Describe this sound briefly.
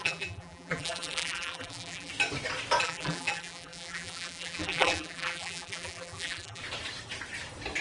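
Plates and cutlery clattering in a kitchen sink as they are washed up.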